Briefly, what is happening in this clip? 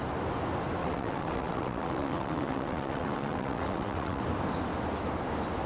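Steady hum of distant city traffic on elevated highways, with runs of short, high chirps coming and going.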